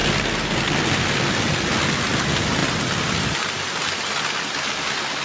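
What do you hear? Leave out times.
Claas Lexion combine harvester running while harvesting maize.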